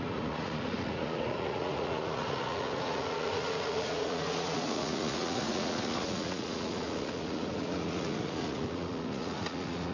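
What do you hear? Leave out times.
A pack of dirt-track race cars running hard around the oval, their engines overlapping with pitches that waver up and down through the turns.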